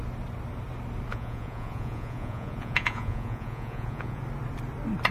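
A steady low background hum with a few light clicks and clinks, about four, scattered through it, from hand tools being picked up and handled.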